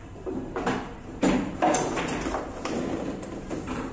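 Plastic keyboard casing being handled and fitted back together: a string of light knocks and clicks as the black bottom shell of a Yamaha PSR 730 keyboard is pressed and shifted into place.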